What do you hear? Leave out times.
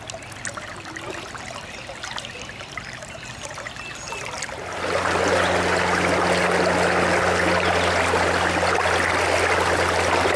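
Creek water flowing over a riffle.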